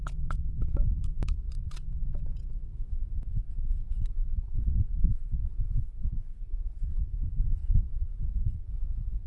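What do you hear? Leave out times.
A knife blade carving wooden sticks into feather sticks.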